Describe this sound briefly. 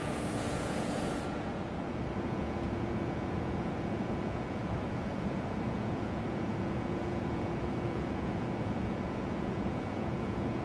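Steady loud factory machinery noise.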